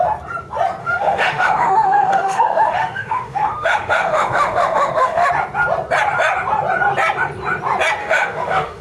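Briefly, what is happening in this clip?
Shiba Inu puppies yipping and barking.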